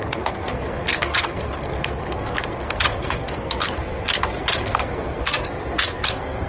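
Rifle drill: about twenty sharp slaps and clicks of hands striking rifles and metal parts rattling as a line of cadets brings their rifles down from the shoulder to order arms. The slaps are unevenly spaced and ripple along the line.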